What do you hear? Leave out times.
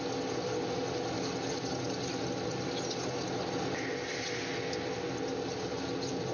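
Steady machinery noise in a machining hall: a constant hum with a few steady tones over an even hiss.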